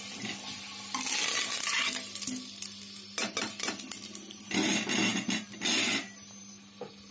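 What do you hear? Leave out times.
Metal ladle scraping and knocking against the inside of a pressure cooker as fried potatoes are scooped out of hot oil, with the oil sizzling.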